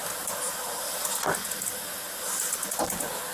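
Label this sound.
knock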